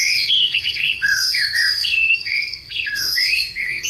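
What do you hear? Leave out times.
Rainforest ambience: several birds calling with quick chirps and sweeping whistles over a steady pulsing insect trill.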